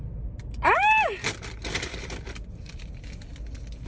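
A woman's short, high-pitched yelp about a second in, rising then falling in pitch, as she reacts to scalding her mouth on hot coffee. It is followed by about a second of hissing noise.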